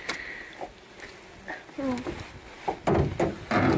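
Mostly quiet with a few faint clicks, then in the last second splashing as a hooked pike thrashes in the water and is scooped into a landing net.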